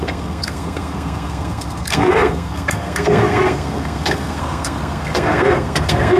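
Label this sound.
diesel engine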